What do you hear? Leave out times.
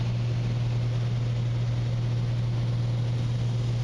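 Single-engine light airplane's piston engine and propeller running steadily in flight, heard inside the cabin as a loud, even low hum.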